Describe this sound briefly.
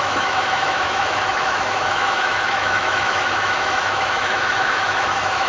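Heat gun blowing hot air steadily, a constant whirring rush with a steady whine.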